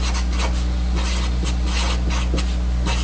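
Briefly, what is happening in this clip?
Sharpie felt-tip marker writing on paper: a quick run of short pen strokes as symbols are written out. A steady low electrical hum sits underneath.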